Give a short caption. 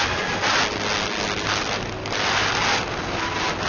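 Live band playing loud in a small club, heard through an overloaded camera microphone as a distorted, hissy wash with surges that sound like cymbal crashes.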